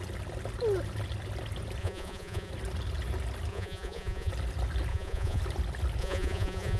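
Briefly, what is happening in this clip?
Small shallow woodland stream trickling steadily over stones and leaf litter.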